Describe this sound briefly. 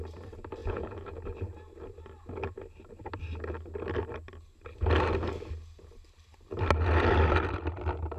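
Rough handling, rustling and rumble from a camera mounted on a game gun as the player moves.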